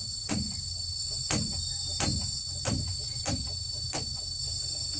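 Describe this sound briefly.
Hammer blows on wood.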